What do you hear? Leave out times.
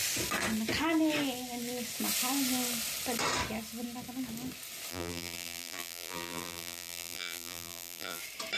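Dried sidra fish frying and sizzling in a hot wok while a metal spoon stirs and scoops it out onto a steel plate, with sharp clinks of the spoon against the metal.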